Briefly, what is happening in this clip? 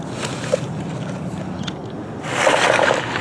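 Tonka toy bulldozer's steel blade pushed through sand, scraping and crunching in irregular strokes as the hole is filled in.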